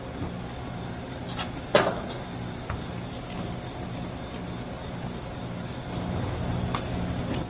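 Steady high-pitched drone of insects, with two sharp knocks about one and a half seconds in, the second the loudest, and a lighter click about six and a half seconds in.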